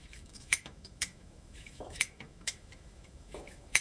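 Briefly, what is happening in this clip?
Heritage Rough Rider .22 LR single-action revolver being unloaded by hand.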